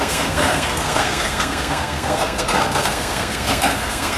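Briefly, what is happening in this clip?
Covered hopper cars of a slow BNSF grain train rolling past: a steady rumble of steel wheels on the rails with a few light clicks and knocks.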